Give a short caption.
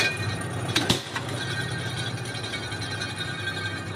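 Flywheel-driven mechanical punch press perforating a steel sheet.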